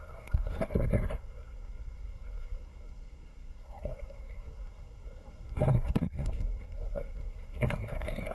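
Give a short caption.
Muffled underwater sound picked up through a camera's waterproof housing: swells of dull water noise with several sharp knocks and bumps against the housing.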